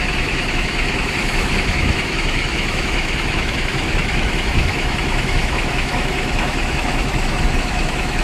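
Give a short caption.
A vehicle engine idling close by over steady street traffic noise, with a faint constant whine running through it.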